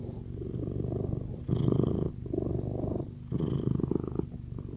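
Siamese cat purring close to the microphone, swelling and easing with each breath in and out, about once a second.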